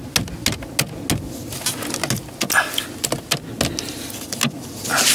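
Plastic speaker cover being pressed and knocked into a car's rear interior trim panel as its clips snap in: a run of sharp clicks, about three a second at first, then more spaced out.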